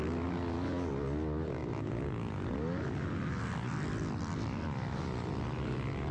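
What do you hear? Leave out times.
Pit bike's small single-cylinder engine being ridden hard.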